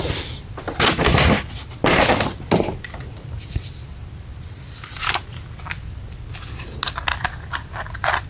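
A large paper instruction sheet rustling and crinkling as it is handled, in three loud bursts, then a run of small clicks and scrapes from about halfway on as the plastic grip of a Daisy Powerline 426 CO2 BB pistol is worked with the fingers.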